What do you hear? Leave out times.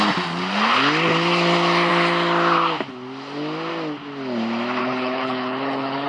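BMW M3 G81 Touring's twin-turbo straight-six accelerating hard past.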